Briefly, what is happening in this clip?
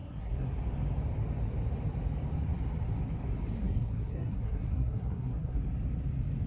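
Car driving, heard from inside the cabin: a steady low rumble of engine and tyres on the road.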